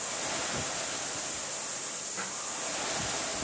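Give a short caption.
Concept2 rowing machine's air-resistance flywheel whooshing, the rush swelling and fading with each stroke at about 24 strokes a minute.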